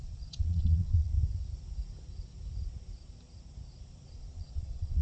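Steady high insect chorus outdoors, with a low rumbling noise on the microphone for a couple of seconds from about half a second in and again near the end.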